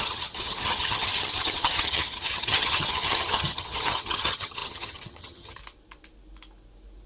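Toy packaging crinkling as it is handled and unwrapped, loud and continuous for about six seconds, then easing off into a few light clicks.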